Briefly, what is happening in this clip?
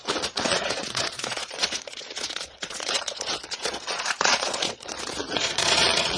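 Clear plastic LEGO parts bag crinkling as it is handled and opened, with plastic bricks clicking and rattling onto a tabletop.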